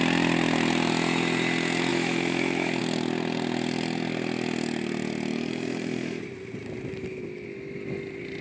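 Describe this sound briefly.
Bennche Bighorn 700 UTV engine revving up and down as it spins doughnuts, its pitch rising and falling again and again.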